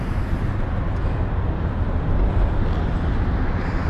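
2018 Harley-Davidson Tri-Glide's 107-cubic-inch fuel-injected Milwaukee-Eight V-twin idling through aftermarket slip-on mufflers: a steady, low, pulsing exhaust beat.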